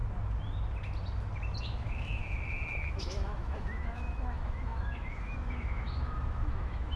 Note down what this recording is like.
Mauerweg, former Berlin Wall area, now it's a nice park alongside ponds and a little canal. songs of nightingales, however not sure if it's not other birds imitating their songs. (Sony PCM D50, Primo EM172)